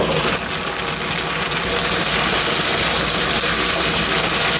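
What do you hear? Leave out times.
Cooking sounds in sequence: a few sharp taps of a salt-and-pepper shaker.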